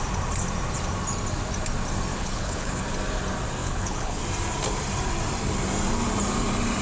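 A car driving slowly on a town street, its engine and tyres making a steady low rumble heard from inside the cabin, with a few faint short high ticks.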